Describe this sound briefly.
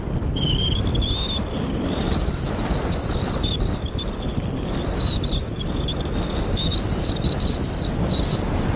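Airflow buffeting the microphone of a camera riding on a radio-controlled glider as it soars fast along a cliff edge.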